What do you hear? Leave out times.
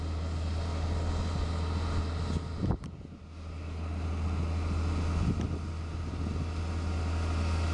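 Large tractor's diesel engine running steadily under load while pulling a multi-furrow plough through the soil, a deep constant drone.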